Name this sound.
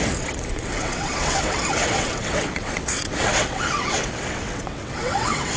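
fishing reel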